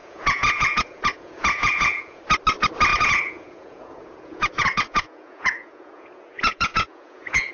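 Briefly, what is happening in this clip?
Lure-call recording of a mandar (rail) calling.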